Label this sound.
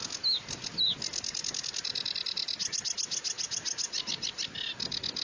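sedge warbler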